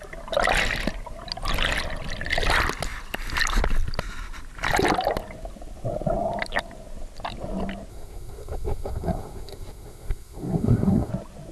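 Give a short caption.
Underwater bubbling and gurgling of air bubbles, heard through a waterproof camera housing.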